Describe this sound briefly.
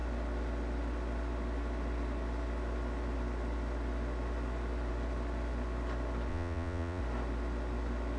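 Kendal 852D+ hot-air rework station running with its hot-air gun heating up: a steady hum from its built-in diaphragm air pump.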